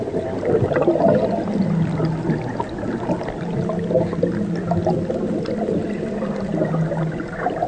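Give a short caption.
Water churning and gurgling as heard by a submerged camera in the live well of a rotary screw fish trap, a steady rushing that swells and fades.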